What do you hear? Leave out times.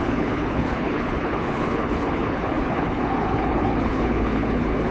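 Steady interior running noise of a Seoul Metro Line 8 8000-series first-batch car (GEC Alsthom GTO-VVVF) travelling at speed between stations. It is a continuous rumble of wheels on rail with no stops or sudden events.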